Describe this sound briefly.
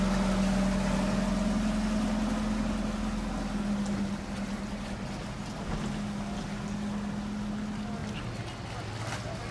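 Inboard engines of small motor cruisers running slowly as they pass close by.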